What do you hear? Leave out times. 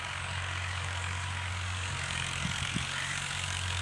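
Ghazi tractor's diesel engine running steadily under load while pulling a plough through the soil.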